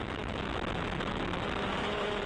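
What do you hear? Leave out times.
TM KZ10C 125cc two-stroke shifter kart engine at racing speed, heard on board. Its pitch climbs and falls repeatedly as it runs through the gears.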